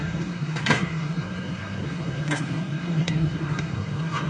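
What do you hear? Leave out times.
Light metallic clinks and taps of a stainless-steel pressure cooker and the steel bowl inside it being handled, about ten scattered knocks, over a steady low hum.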